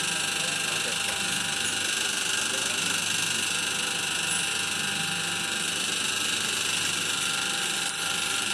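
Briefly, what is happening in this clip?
Tapioca-flour dough mixer running steadily, its motor humming and the mixing shaft churning thick, wet dough in a stainless-steel trough.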